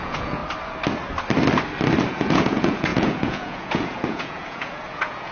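Large aerial firework shell bursting overhead: the boom rumbles on, a cluster of loud bangs comes about one to three and a half seconds in, and scattered sharp cracks die away toward the end.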